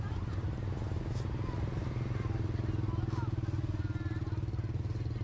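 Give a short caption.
Busy street-market ambience: background chatter from passers-by and vendors over a steady low rumble of passing traffic and motorbike engines.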